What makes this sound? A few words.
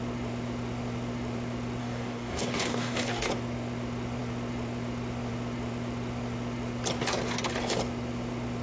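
clatter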